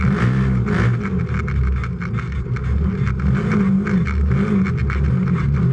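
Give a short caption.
Race UTV's engine heard from inside the cab, running hard and revving up and down as it drives the course, with repeated sharp knocks through much of it.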